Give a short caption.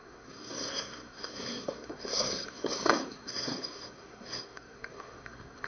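Scrapes and clinks of serving pizza.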